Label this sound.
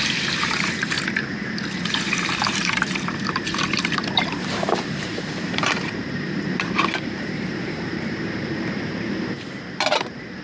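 pouring water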